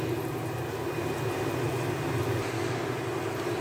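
Steady low hum and hiss of a stove heating a steel pot of water, with small bubbles forming on the bottom before the boil.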